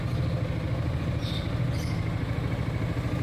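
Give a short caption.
Yamaha XMAX 250 scooter's stock single-cylinder four-stroke engine idling steadily.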